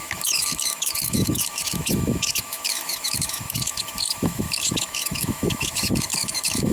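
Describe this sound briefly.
Pot of water boiling on a portable gas stove with a glass candle jar standing in it: irregular low bubbling bursts with fast, high crackling chirps over them, and a sharp click or two.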